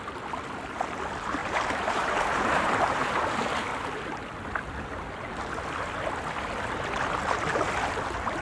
Karmøy, Norwegen - Norway, Akresand, beach, water rock
At Akrasand beach on a mild windy summer day. The sound of water waves rushing to the hear stoney obersprung. In the distance the gurgeling sound of a water maelstrom.
-international sound scapes - topographic field recordings and social ambiences